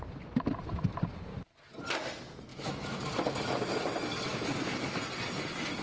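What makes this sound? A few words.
roll-up door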